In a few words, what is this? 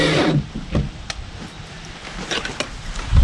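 cordless drill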